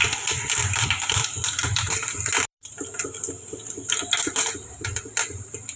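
Panch phoron seeds crackling and popping in hot mustard oil in a kadhai: a quick, irregular run of small pops, the spluttering that marks a tempering (tadka) ready for the next ingredient. After a brief break about two and a half seconds in, the popping goes on more sparsely and softly.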